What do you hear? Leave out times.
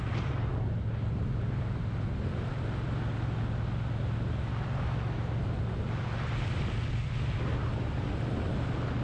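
Motorcycle engine running at a steady cruising pace under way, its low note holding nearly level, with wind rushing over the microphone.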